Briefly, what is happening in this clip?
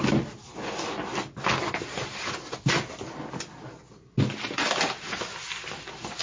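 Cardboard box flaps and packing being handled by hand: rustling and scraping of cardboard, broken by about five sharp knocks and crackles, with a paper sheet rustling as it is lifted out.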